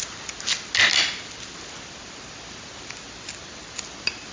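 A plastic piping bag filled with clear slime crackles briefly as it is handled, about a second in. Near the end come a few small sharp clicks as scissors close on the bag's tip to snip it open.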